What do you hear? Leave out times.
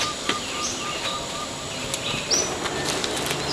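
Forest ambience: birds chirping in short calls and rapid trills over a steady high-pitched buzz, with scattered crackling and rustling in dry leaf litter.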